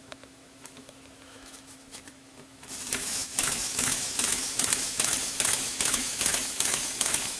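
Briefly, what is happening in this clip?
Motor-driven Lego Technic jumping robot running.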